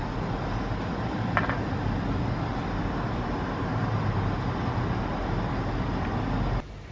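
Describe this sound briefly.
Steady low rumble and hiss of background noise.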